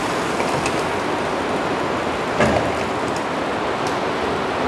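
Boiled dumplings, green bananas and their cooking water tipped from a small pot into a larger one, over a steady rushing, water-like noise. Two short knocks, about two and a half seconds in and just before the end.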